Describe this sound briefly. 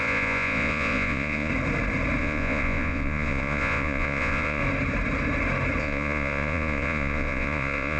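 Dirt-track race car's engine heard from inside the cockpit, running hard and loud; its pitch rises several times as it accelerates out of the turns and drops back as it lifts for the next corner.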